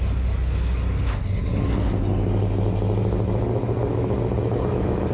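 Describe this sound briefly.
Car engine and exhaust rumbling as custom cars on big rims drive past.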